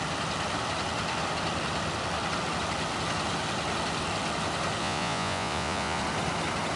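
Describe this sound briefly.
Green tractor and a towed vacuum peat harvester running steadily: an even rushing noise with a low engine hum underneath, unchanging throughout.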